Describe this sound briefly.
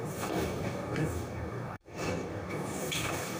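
A hand tossing flour-coated soya chunks in a steel bowl: faint scuffs and light clinks against the steel, a handful of separate strokes.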